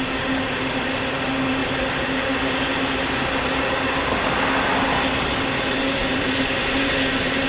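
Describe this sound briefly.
Freight train running past at a steady speed: a continuous drone with an even, unchanging hum that lasts the whole time.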